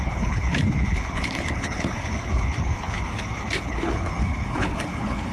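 Battery-powered ride-on toy motorcycle running: a steady electric motor whine over the rumble of its plastic wheels rolling on rough asphalt, with a few sharp ticks and a louder bump about half a second in.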